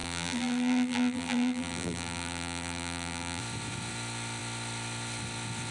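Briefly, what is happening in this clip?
A large single-note steam whistle blown on compressed air, sounding long blasts on one steady low note.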